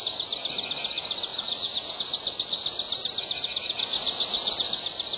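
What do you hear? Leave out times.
Australian cicadas calling.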